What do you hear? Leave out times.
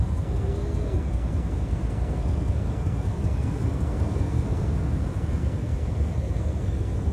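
Lifted pickup trucks' engines idling, a steady low rumble.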